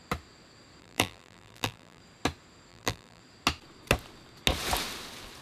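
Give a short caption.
Machete chopping through a small sapling at its base.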